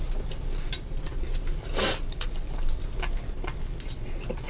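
Cooked crab and lobster shells being cracked and picked apart by hand, giving scattered small clicks and crackles, with a short hissing rustle about two seconds in. A steady low hum runs underneath.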